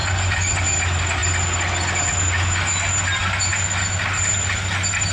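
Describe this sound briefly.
Heavy diesel earthmoving machinery at work: a bulldozer's engine runs with a steady low hum under a dense clatter and a thin high whine.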